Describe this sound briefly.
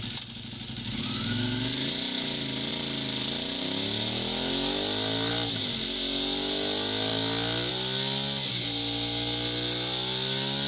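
Ducati Monster 821's L-twin engine running through a Mivv Suono exhaust silencer. After a short settled stretch it is revved hard again and again.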